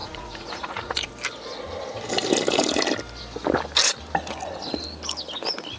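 Close-up eating sounds: wet chewing and sharp clicks, with a longer slurp of liquid about two and a half seconds in.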